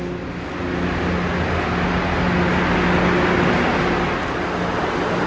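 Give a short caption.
Steady drone of a standing high-speed train, its low even hum running throughout.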